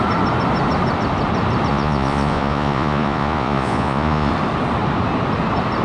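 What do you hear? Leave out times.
Steady noise of wind and sea at a common guillemot breeding ledge.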